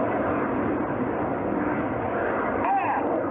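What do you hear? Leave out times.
Formation of Red Arrows BAE Hawk T1 jets passing overhead, their turbofan engines making a loud, steady jet noise.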